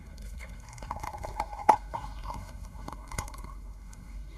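Thick mango lassi poured from a blender jar into a glass: soft wet splats and small clicks over a steady low hum, with one sharper click about one and a half seconds in and a faint wavering tone for a few seconds.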